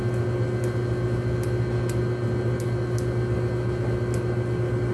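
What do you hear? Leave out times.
Steady low mechanical hum, unchanging throughout.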